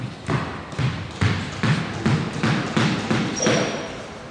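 A run of light thuds on a squash court's wooden floor, two or three a second, while the players walk back into position between rallies, with a brief high squeak about three and a half seconds in.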